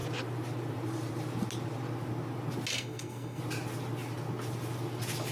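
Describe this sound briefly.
Steady low hum of room noise with a few short sharp clicks.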